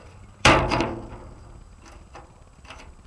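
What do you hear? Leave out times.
Aerosol spray-paint can sprayed onto a paper stencil.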